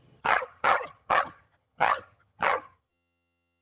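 A dog barking five times in quick succession, each bark short and loud.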